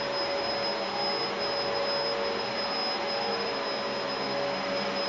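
Dyson DC04 Absolute Plus upright vacuum cleaner running steadily as it is pushed over carpet: an even rush of motor and airflow with a thin high whine.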